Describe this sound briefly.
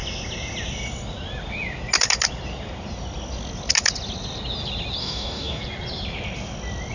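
Migratory locust stridulating: short, raspy chirps, each a quick run of pulses, about ten of them scattered through, some single and some in quick groups of two or three.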